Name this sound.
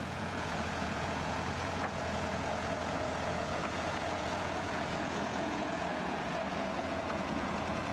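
diesel locomotive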